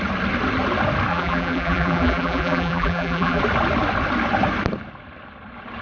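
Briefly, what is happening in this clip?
Shallow water rushing and splashing steadily as it runs over granite blocks and down a stepped stone channel.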